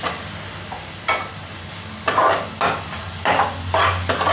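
A metal spoon stirring and scraping fiddlehead greens and egg around an aluminium pot, in about eight irregular strokes, over a faint sizzle of the food frying.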